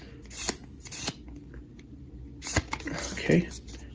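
Pokémon trading cards being flipped and slid against one another in the hand, with a few soft card snaps and ticks.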